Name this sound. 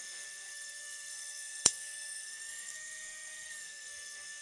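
3D pen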